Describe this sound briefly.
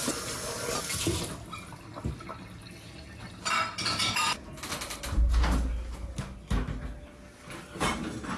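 Kitchen tap running into a stainless steel sink while dishes are rinsed under it, with the clink of crockery knocking against the sink.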